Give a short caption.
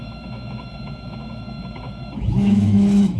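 Homemade 3D printer running while it prints ABS: its stepper motors whine in several steady high tones.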